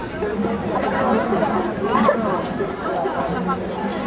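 Indistinct chatter: several voices talking over one another, no words standing out.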